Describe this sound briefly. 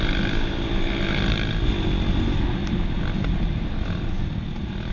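Kawasaki KLX dirt bike's single-cylinder engine running along a dirt trail, its revs rising and falling with the throttle, with a few brief drops as the throttle closes.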